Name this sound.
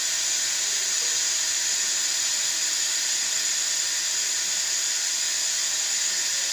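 machinery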